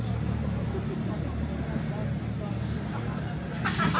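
Low murmur of voices over a steady low hum.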